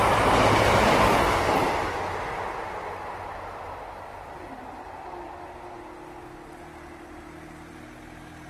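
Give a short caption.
A train passes at speed over the level crossing.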